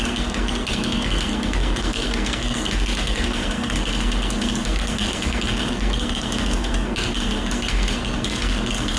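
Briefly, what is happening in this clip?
Continuous typing on a Think6.5 V3 custom mechanical keyboard with an aluminium plate and no foam inside the case: a steady, dense stream of keystroke clacks.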